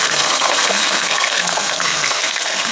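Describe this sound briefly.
Steady trickling water of a running stream, with a faint low voice speaking underneath it, masked by the water: subliminal affirmations.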